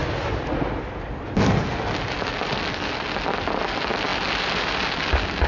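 Aerial firework shells bursting: a sharp boom at the start and another about two seconds later, followed by a dense crackling hiss of crackle stars that lasts several seconds, with two faint thuds near the end.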